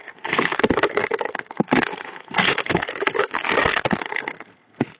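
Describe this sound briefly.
Gravel and rocks clattering against each other and the nozzle as a hand gold dredge's suction nozzle sucks them up, heard underwater as dense rapid clicking and knocking.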